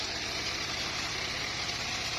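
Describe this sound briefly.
Homemade engine-driven circular saw bench running steadily while its blade rips mahogany boards into rafters.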